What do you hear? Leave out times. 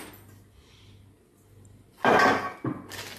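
Unboxing a stainless steel deep wok: rustling and tearing of cardboard and plastic wrapping, with several knocks and clinks of the steel pot and its lid being handled.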